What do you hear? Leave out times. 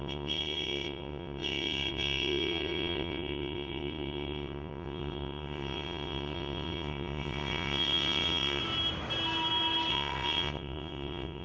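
Busy bus-stand traffic: bus and auto-rickshaw engines running, with horns honking again and again in overlapping stretches.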